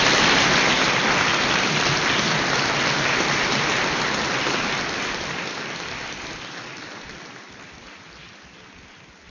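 Audience applauding, starting suddenly as the singing ends and gradually dying away over about eight seconds.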